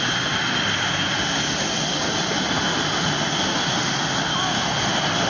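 Blue Angels F/A-18 Hornet jets taxiing past, their twin turbofan engines running with a steady rush and a constant high-pitched whine.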